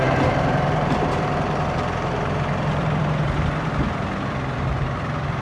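Diesel engine of a 15-inch-gauge miniature-railway diesel locomotive running steadily with a low hum as the locomotive moves slowly along the track.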